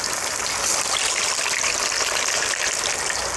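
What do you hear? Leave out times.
Masala-marinated trevally pieces deep-frying in hot oil in a kadai: a loud, steady sizzling hiss with crackling.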